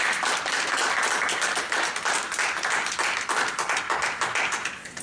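A small group of people applauding, dense clapping that thins out and stops about four and a half seconds in.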